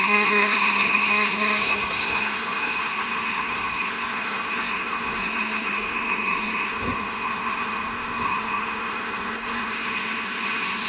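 Electric spice grinder running steadily as it grinds whole white cumin seeds coarsely: a loud, even motor whine that spins up right at the start.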